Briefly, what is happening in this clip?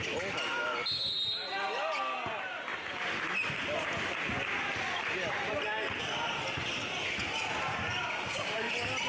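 Basketball being dribbled on a hardwood gym court during live play. Background chatter from players and spectators runs throughout.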